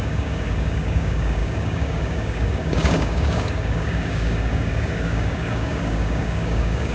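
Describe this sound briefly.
Toyota Hilux camper driving along a rough mountain road: a steady low rumble of engine and road noise.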